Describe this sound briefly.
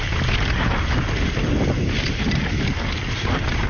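Wind rushing over the microphone and a mountain bike's tyres rolling over dry dirt and loose rock at speed, a steady loud rumble.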